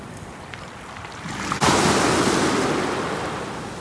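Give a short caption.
Waves on a pebble beach.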